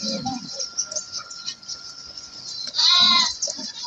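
A goat bleats once, briefly, about three seconds in, among goats feeding on freshly cut green fodder.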